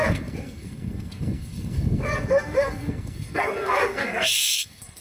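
Young Doberman dogs barking and yipping in short bursts while they chase and play, in clusters just after the start, about two and a half seconds in and about four seconds in. A brief high hiss follows near the end.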